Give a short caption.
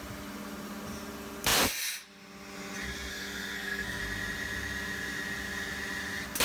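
Preform injection moulding machine with a 24-cavity shut-off nozzle mould running through its cycle.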